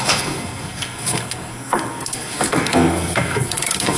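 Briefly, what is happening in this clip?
Metal clicks and rattles of a rear disc brake caliper being swung down into place and its mounting bolts started by hand.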